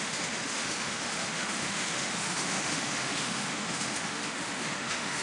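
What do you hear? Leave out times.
Refrigerator recycling plant machinery running.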